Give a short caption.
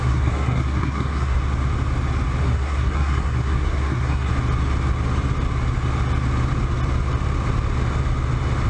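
WACO YMF-5 biplane's Jacobs radial engine and propeller running steadily at cruise power, heard from the open cockpit with the rush of the slipstream.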